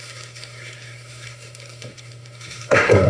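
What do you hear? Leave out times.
Low steady hum in a quiet room.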